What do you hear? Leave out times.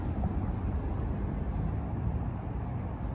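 City street traffic: a steady wash of passing cars.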